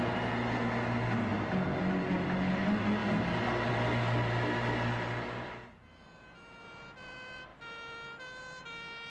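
Outboard engine of an inflatable rescue boat running at speed with the rush of water, cutting off suddenly about five and a half seconds in. Then an ambulance's two-tone siren alternates steadily between two notes, growing louder as it approaches.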